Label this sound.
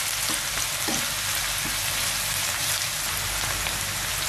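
frying onions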